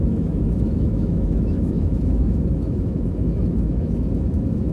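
Cabin noise inside an Airbus A320 moving along the ground: a steady low rumble of the jet engines and the rolling wheels, even in level throughout.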